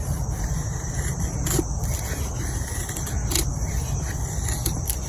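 A2 steel knife blade shaving curls off a dry wooden stick to make a feather stick: a few faint scraping strokes, more than a second apart, over steady background noise and a high insect drone.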